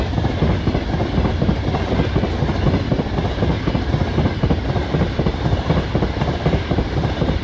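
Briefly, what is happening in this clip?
Passenger train hauled by an EP20 electric locomotive approaching and passing.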